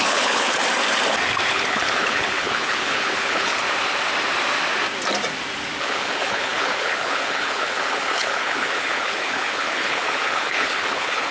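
Water gushing from a pipe into a steel pot, cutting off suddenly about a second in. Then a softer steady hiss, with a few faint clicks as squid are handled in a pot of water.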